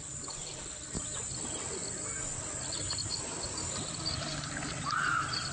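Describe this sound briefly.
Steady high-pitched drone of insects in riverside undergrowth.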